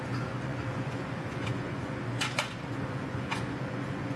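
Sausage browning in butter in a frying pan: a steady sizzle with a few taps of the spatula against the pan, over a steady low hum.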